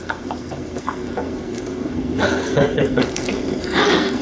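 Pop Rocks candy crackling in a toddler's mouth: scattered tiny pops that grow thicker and louder about two and a half seconds in, with the toddler giggling near the end.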